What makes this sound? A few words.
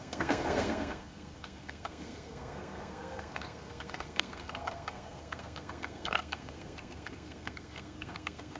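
computer keyboard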